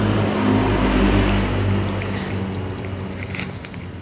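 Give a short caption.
Cat chewing and biting into a soft meatball, with wet smacking and small clicks.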